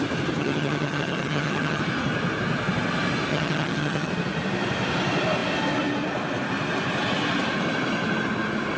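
A steam-hauled passenger train's tender and coaches rolling past close by, their wheels running loudly and steadily over the rails.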